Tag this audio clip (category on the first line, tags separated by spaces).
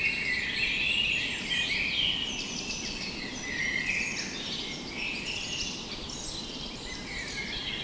Soundscapes > Nature
alice-holt-forest modified-soundscape natural-soundscape nature